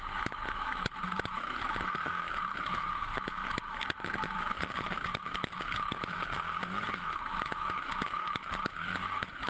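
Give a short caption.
Dirt bike engine running steadily under load over a rocky trail, heard up close on the bike, with frequent knocks and rattles from the rough ground.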